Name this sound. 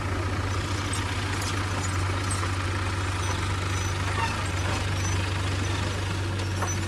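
tractor engine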